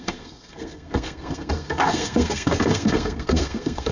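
A cardboard box and its foam packing being handled: irregular knocks, taps and rustles, busiest from about two seconds in.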